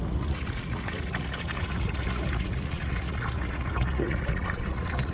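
Bay water lapping and trickling against the hull of a drifting boat, a steady wash with many small splashes.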